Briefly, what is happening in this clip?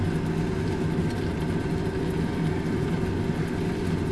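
Hamburg steaks simmering in sauce in a frying pan: a steady hiss under a low, even hum.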